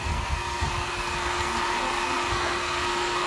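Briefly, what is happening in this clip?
Steady whir of a small electric blower motor.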